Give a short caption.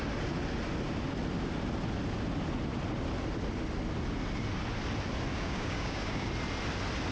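Wind buffeting the microphone and water rushing past the hull of a fishing boat under way.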